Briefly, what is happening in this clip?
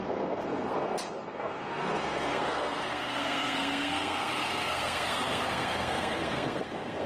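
Articulated city transit bus driving past close by and pulling away, its engine running loudly and steadily.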